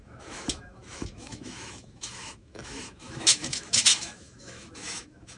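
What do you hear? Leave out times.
Fingertips rubbing white paint along the edges of a small wooden box: a quiet, irregular run of short scuffing strokes as the paint is smoothed and the box is handled.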